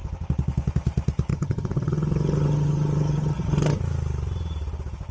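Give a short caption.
Royal Enfield Classic 350 BS6's single-cylinder engine revved through a 'Launcher' aftermarket silencer: several blips of the throttle with the revs sliding back down between them.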